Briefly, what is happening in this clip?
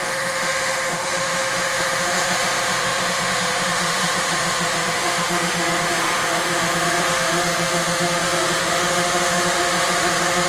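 DJI Phantom quadcopter hovering.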